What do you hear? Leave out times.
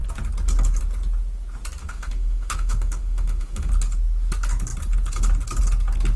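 Typing on a computer keyboard: a run of quick, irregular keystrokes with short pauses between words, over a steady low hum.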